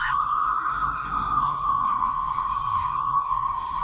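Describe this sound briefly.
Zipline trolley pulleys running fast down the steel cable, giving a steady, slightly wavering high whine over the rumble of wind on the microphone.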